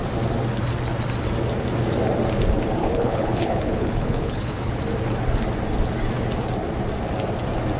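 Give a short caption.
Steady rain pattering onto wet pavement and puddles, with a steady low hum underneath.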